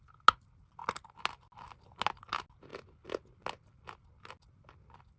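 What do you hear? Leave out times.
Chalk being bitten and chewed close to the microphone: irregular crisp crunches.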